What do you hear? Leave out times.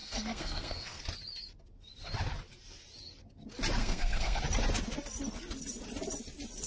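Domestic pigeons cooing in a loft.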